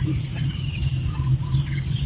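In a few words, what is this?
insects and birds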